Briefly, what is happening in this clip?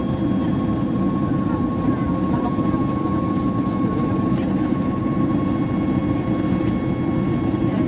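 Inside a jet airliner cabin during the climb after takeoff: the steady roar of the engines and airflow.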